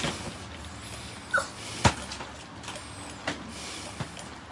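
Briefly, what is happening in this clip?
Chihuahua jumping and scrabbling against a wire pet pen.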